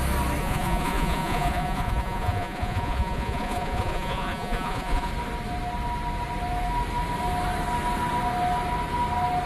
Ln., Guangzhou St., Wanhua Dist., Taipei City - Ambulance sound
4 December 2012, 18:42